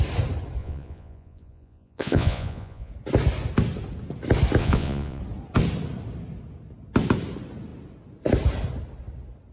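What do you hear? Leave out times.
Aerial firework shells being fired from mortar racks close by and bursting overhead: about ten sharp booms, some in quick pairs, each trailing off in a long rolling echo.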